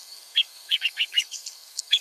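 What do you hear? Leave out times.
Small songbirds calling with many short, sharp chip notes at irregular intervals, over a steady faint high hiss.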